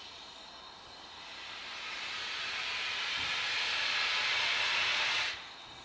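Steam locomotive letting off steam: a hiss that swells over a few seconds, then cuts off suddenly.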